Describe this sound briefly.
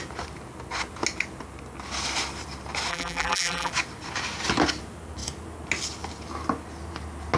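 Cardboard retail box of an SSD being handled: the printed sleeve slid off the box and the paper leaflets inside lifted out, with scattered rustles, scrapes and light taps.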